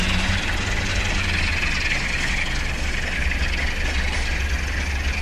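Sulzer diesel engine of a CFR 060-DA diesel-electric locomotive running with a deep, steady rumble, slowly growing fainter.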